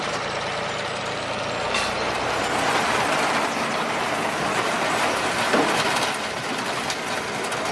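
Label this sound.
tractor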